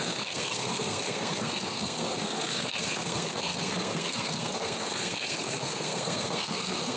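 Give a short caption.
HO scale slot cars running on a plastic track: small electric motors whirring and gears and pickups rattling on the rails.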